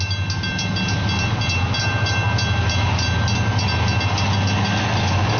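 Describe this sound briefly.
Crossing signal bells ring steadily while an approaching diesel locomotive sounds its multi-note air horn.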